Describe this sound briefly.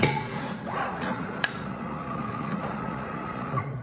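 Coaxial cable stripping machine working through its cycle.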